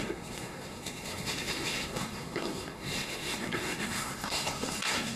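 Red pencil scratching faintly across a paper sewing pattern in a series of light strokes as a curved line is drawn, with one sharper, louder scratch about five seconds in.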